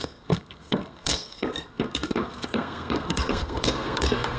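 Hammer striking a steel flat bar against a steel roof anchor plate, driving the bar under the nail heads to pry them loose: a steady run of sharp metallic clangs, about three a second, some with a thin ringing.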